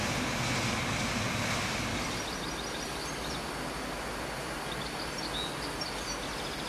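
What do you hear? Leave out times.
Red DB electric locomotive hauling double-deck passenger coaches runs along the station track with a steady low hum and rolling noise, gradually fading.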